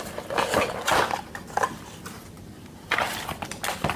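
Cardboard box and paper packaging being handled: scattered rustling and light knocks, with one sharp knock about a second in and a denser patch of rustling near the end.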